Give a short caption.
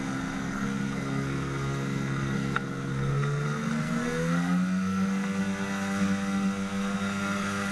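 Flying boat's propeller engine running steadily at high revs.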